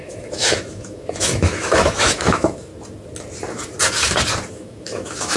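Paper and card of a picture book being handled as its cover is opened and the first page lifted: a few soft, short rustles and scrapes.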